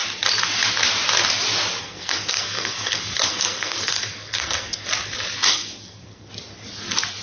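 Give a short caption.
Plastic 3x3 Rubik's cube being turned by hand.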